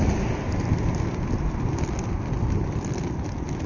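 Steady, low rumbling outdoor background noise with a few faint light ticks.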